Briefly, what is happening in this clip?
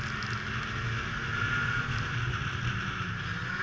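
2002 Ski-Doo MX Z two-stroke snowmobile engine running at trail speed.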